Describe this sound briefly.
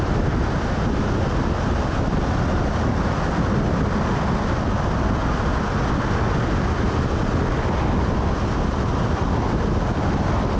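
Steady wind rush over the microphone of a motorcycle cruising at highway speed, with the engine's even drone underneath.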